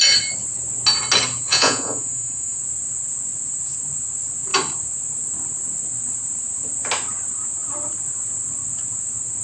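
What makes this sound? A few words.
wrench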